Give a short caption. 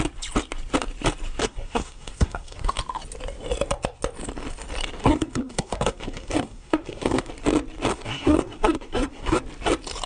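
Frozen basil seed ice being bitten and crunched close to a clip-on microphone: a dense, continuous run of sharp crackling crunches.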